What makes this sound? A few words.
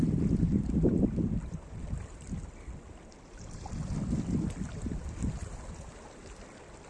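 sea waves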